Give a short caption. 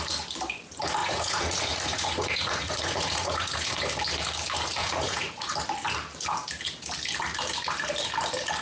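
Water running and splashing through an aquarium siphon hose, a crackly trickle that briefly drops out a few times.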